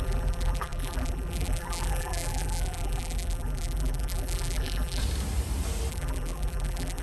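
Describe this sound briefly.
Staged flash flood on a studio backlot set: a torrent of water released down a sloping village street, rushing and splashing loudly and steadily, with a deep low rumble underneath.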